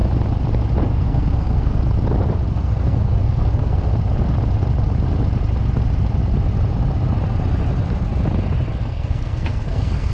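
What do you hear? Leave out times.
Harley-Davidson V-twin engine running steadily as the motorcycle rides along, with a deep low exhaust note under a steady rush of noise.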